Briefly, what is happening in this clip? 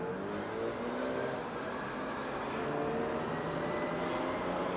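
Mazda RX-8's two-rotor rotary engine pulling hard, heard from inside the cabin.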